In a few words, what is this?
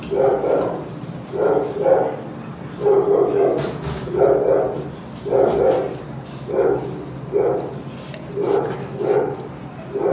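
dog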